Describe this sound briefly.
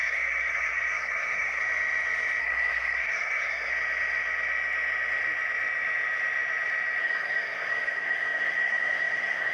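Walthers HO-scale EMD SD60 model locomotive's onboard sound decoder playing a diesel locomotive running, heard as a steady high whine over a low hum through its small speaker.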